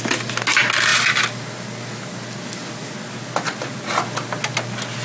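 Plastic clicks and rattles of DDR3 memory modules being pressed into a motherboard's DIMM slots: a quick cluster of clicks about half a second in, then a few single clicks. A click from the slot's retention latches is the sign that the module is seated securely.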